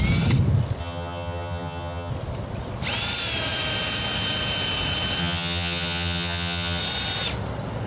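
Cordless drill driving the screw of a worm-drive radiator clamp, run in bursts: a short spin-up with the pitch bending at the start, a steady whine for about four seconds that steps up slightly in pitch partway through, and another run starting near the end.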